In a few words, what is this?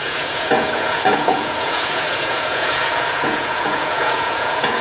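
frying onions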